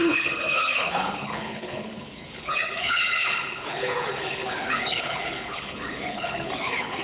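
Children's voices shouting and calling out, with three loud high-pitched calls standing out over a background of chatter.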